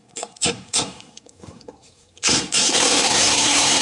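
A few clicks and knocks as the socket is fitted, then about two and a half seconds in an impact driver starts up and runs loud and steady, driving the bolt of a bead breaker clamped to a car wheel to push the tyre bead off the rim.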